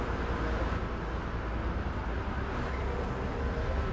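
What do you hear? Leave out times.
A loud, steady rumbling noise like traffic, starting abruptly.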